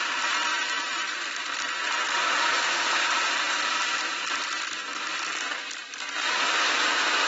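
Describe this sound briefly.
Ocean drum (sea drum) tilted slowly back and forth, its beads rolling across the drumhead in a faint hiss that imitates breaking waves.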